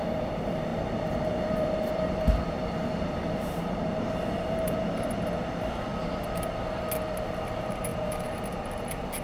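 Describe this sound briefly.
Electric commuter train running between stations, heard from inside the carriage: a steady rumble with a steady motor hum over it and faint ticking.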